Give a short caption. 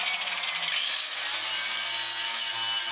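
Angle grinder running continuously on sheet steel, first cutting a narrow steel strip, its whine dipping and recovering as the disc bites.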